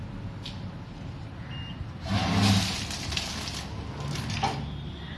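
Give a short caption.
Automatic granule pouch packing machine running.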